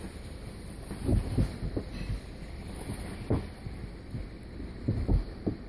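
Scattered soft, low thumps and taps, about seven spread over several seconds, from a baby blue-and-gold macaw shifting about on a paper-lined cage floor.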